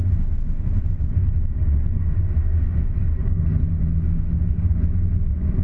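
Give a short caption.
Car driving at a steady pace, heard from a camera mounted on its bonnet: a steady low rumble of wind and road noise with the engine's drone underneath.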